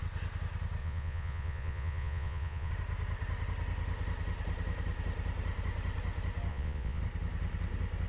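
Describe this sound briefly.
Motorcycle engine running steadily, its low firing pulse dense and even.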